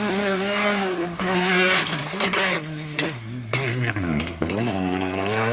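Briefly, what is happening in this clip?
Competition car's engine revving hard through the gears, its pitch climbing in steps.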